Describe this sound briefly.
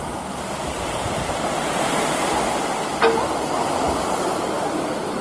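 Sea waves washing onto the beach, a steady rushing surf.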